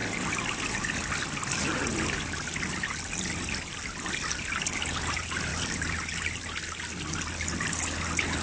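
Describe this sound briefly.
Water spraying steadily from the jets of an inflatable sprinkler splash pad and splashing down onto its wet plastic mat.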